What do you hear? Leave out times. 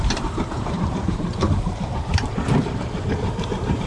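Wind and water noise on a small boat, with a low rumble and a few short knocks.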